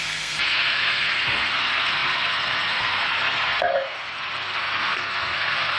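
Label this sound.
frying pan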